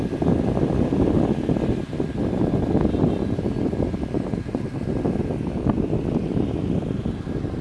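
Wind buffeting the microphone of a moving motorbike, over the running of the surrounding scooter and motorbike engines in dense street traffic.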